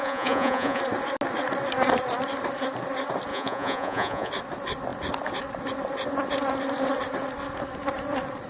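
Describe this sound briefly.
Honeybees buzzing in numbers close around the microphone at the hives: a steady, low hum with scattered short ticks.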